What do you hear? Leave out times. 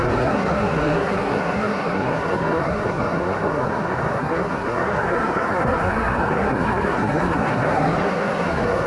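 Atlantic surf breaking and washing up a sandy beach.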